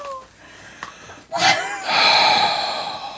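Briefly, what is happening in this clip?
Wordless vocal reactions from two shaken people: a short cry, a falling moan.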